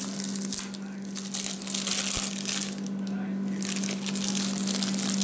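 Clear plastic wax-melt wrapper crinkling in irregular bursts as it is handled and opened, over a steady low hum.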